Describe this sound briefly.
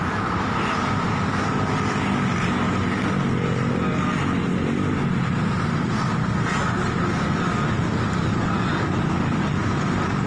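Steady road traffic from cars and motorcycles passing on the road.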